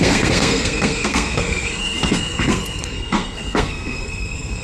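New York City subway train running over rail joints: a series of sharp wheel clacks that space out and stop about three and a half seconds in, over a low rumble and a steady high squeal.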